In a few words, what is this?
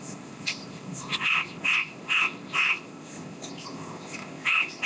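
animal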